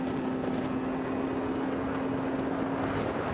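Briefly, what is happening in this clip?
Snowmobile engine running while under way, mixed with wind buffeting the microphone.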